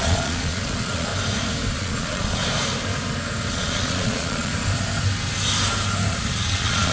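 CNC vertical machining centre (VMC) running while milling an aluminium die block under coolant: a steady hum under a hissing wash, with brief louder hisses about two and a half and five and a half seconds in.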